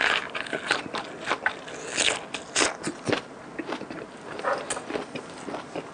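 Close-up chewing of a wrap of grilled pork skin: a run of irregular crunchy bites and wet clicks, one louder crunch a little past two seconds in.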